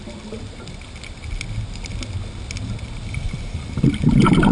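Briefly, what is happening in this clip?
Scuba diver breathing through a regulator underwater, recorded close at the diver's face: a short hissing inhale.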